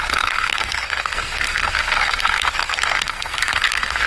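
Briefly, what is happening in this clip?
Heavy rain striking the camera close to the microphone: a dense, steady crackle of drop hits over a rain hiss, with a faint low rumble underneath.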